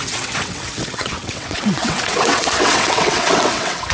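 Water splashing and sloshing as people wade through shallow pond water working a fishing net, with birds calling.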